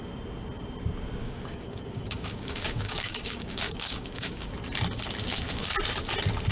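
Foil trading-card pack wrapper being torn open by hand, a rapid run of crinkles and crackles starting about two seconds in and loudest near the end.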